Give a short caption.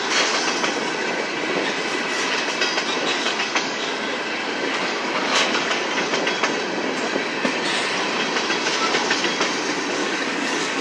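CSX freight train's open-top hopper and gondola cars rolling steadily past, wheels clacking over the rail joints and crossing.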